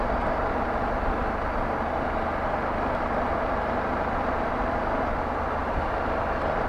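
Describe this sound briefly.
Honda Africa Twin motorcycle under way: steady engine and wind noise.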